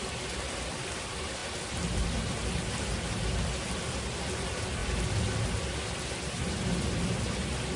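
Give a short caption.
Steady rain falling during a thunderstorm.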